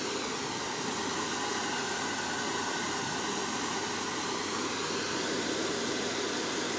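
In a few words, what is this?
hair dryer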